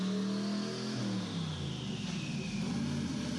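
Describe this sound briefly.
Twin-turbocharged 427 LS V8 of a C5 Corvette pulling on a chassis dyno at up to about 17 pounds of boost.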